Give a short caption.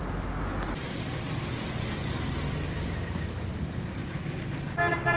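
Steady road traffic noise from passing vehicles.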